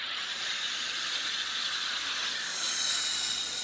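SodaStream soda maker carbonating a bottle of water: a long hiss of carbon dioxide gas being forced into the water, growing louder and then easing off near the end.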